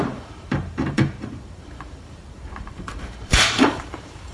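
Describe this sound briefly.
Aviation snips cutting thin sheet steel.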